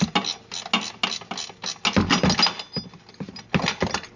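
Ratcheting wrench clicking in quick runs of short sharp clicks with pauses between them, loosening the bolt that holds an air spring's lower spring pad adapter.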